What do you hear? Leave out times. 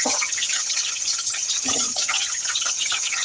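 Green chillies frying in hot oil with peanuts, onion and garlic in an aluminium pan, a steady crackling sizzle. A metal slotted spatula scrapes and knocks against the pan a few times as they are stirred.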